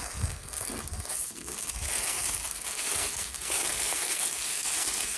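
Packaging wrapping being unwrapped and crumpled by hand: dense, continuous crinkling and crackling that grows louder about one and a half seconds in.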